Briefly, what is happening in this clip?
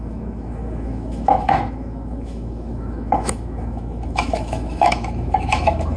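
Empty metal tin cans being handled and unstacked, knocking against each other and a tabletop in a series of sharp, irregular clinks and knocks. The cans have just been shot through by a homemade PVC gun.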